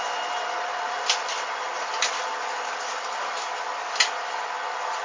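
Three light, sharp clicks over a faint steady hum.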